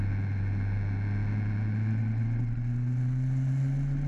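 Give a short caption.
Motorcycle engine running under way with wind and road noise. Its pitch climbs as the bike accelerates, holds.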